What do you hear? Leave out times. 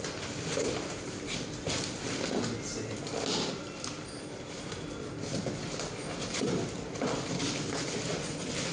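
Cardboard packaging being handled: a small inner carton shifted and lifted inside a larger box, with scattered rustles and short knocks.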